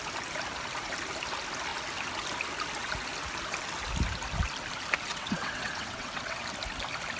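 Small rocky stream trickling faintly over stones, with a couple of soft low bumps about halfway through.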